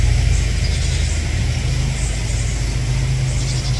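An engine running steadily at an even speed, a low hum.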